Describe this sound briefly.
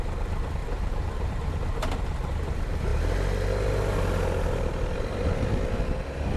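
Motorcycle engine running, heard as a steady heavy low rumble.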